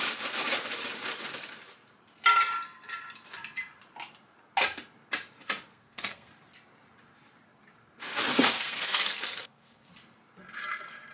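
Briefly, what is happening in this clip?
Washing up at a kitchen sink.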